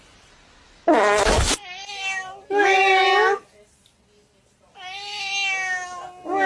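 A cat meowing in several long, drawn-out calls, with a short loud burst of sound about half a second in.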